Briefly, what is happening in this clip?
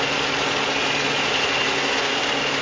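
Claas Mega Dominator 202 combine harvester running under load while harvesting grain.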